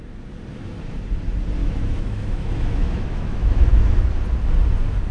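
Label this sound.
underwater noise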